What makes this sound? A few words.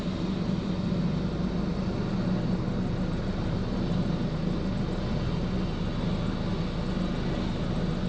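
helicopter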